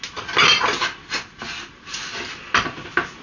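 A metal spoon clinking against a glass mixing bowl as the bowl is handled: a run of sharp clinks and knocks, loudest about half a second in.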